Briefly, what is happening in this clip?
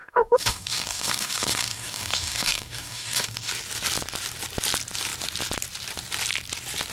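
An animal.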